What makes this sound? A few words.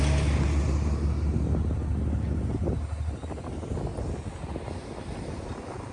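motorcycle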